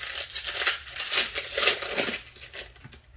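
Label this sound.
card pack wrapper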